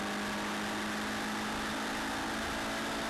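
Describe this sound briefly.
Open-wheel formula race car's engine heard onboard at racing speed, over a steady rush of wind and tyre noise.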